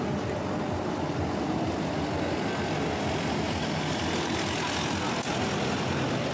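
A van driving slowly past close by, its engine and tyre noise growing louder as it nears, with a single sharp click about five seconds in.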